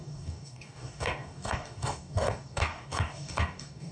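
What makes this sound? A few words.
knife chopping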